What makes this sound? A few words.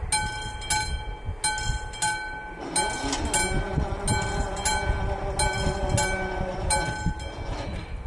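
crossing bell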